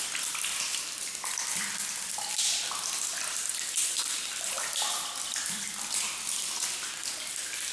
Differdange, Luxembourg - Soft rain
A soft rain in an underground mine. This is a quiet ambience.